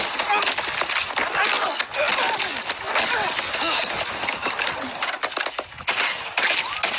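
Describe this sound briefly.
Movie firefight soundtrack: rapid bursts of automatic rifle fire and single gunshots, with men shouting in between.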